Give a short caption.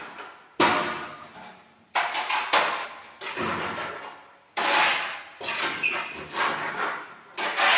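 A trowel scraping and knocking against the inside of a bucket of fine plaster in rough, repeated strokes, with short pauses between runs of strokes.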